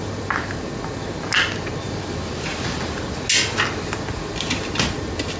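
Handling noise from a carbon road-bike wheel: a handful of faint, separate clicks and knocks as it is picked up and turned, the sharpest about three and a half seconds in.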